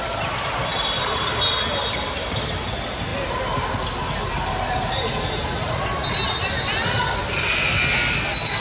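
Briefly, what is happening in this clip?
Busy basketball-gym sound: overlapping chatter of players and spectators echoing in a large hall, with several short, high squeaks of sneakers on the hardwood court.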